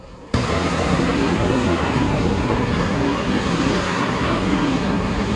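Steady roar of traffic on a wide city street, cutting in suddenly about half a second in.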